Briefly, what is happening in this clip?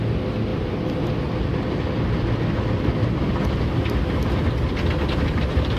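Automatic car wash heard from inside the car's cabin: water spraying and cloth brushes washing over the windshield, over a steady low rumble with a constant hum.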